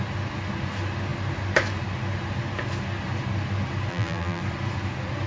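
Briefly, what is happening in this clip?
Chef's knife knocking against a plastic cutting board while dicing tomato: a scattering of short, sharp knocks.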